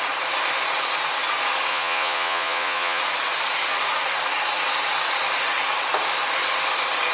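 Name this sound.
car engine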